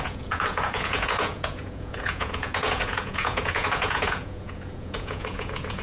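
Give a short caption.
Rapid typing on a computer keyboard, in several quick runs of keystrokes with short pauses between.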